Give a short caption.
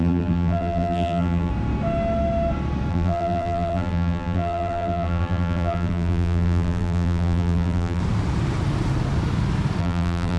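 A level-crossing warning siren beeps in a regular pulse over a crowd of motorcycle engines.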